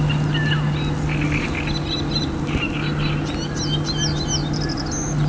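A flock of European starlings calling while feeding: a busy run of short whistles, chirps and clicks, over a steady low hum.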